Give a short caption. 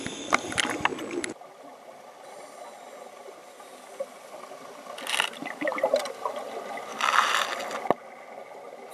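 Underwater ambience around scuba divers: regulator exhalations send out gurgling bubble bursts.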